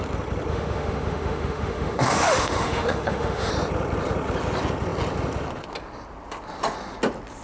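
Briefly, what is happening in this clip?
Hyosung GT125R's small V-twin engine idling steadily.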